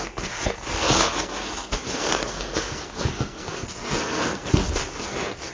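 Nylon fabric rustling and crinkling in irregular bursts with small clicks as a stuffed tent in its stuff sack is pressed and shaped into the top of a lightweight rucksack.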